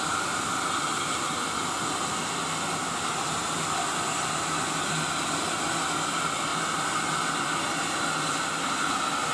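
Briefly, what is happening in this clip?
Steady, continuous hiss of steam escaping from a standing BR Standard 9F steam locomotive, No. 92212, blowing off steam.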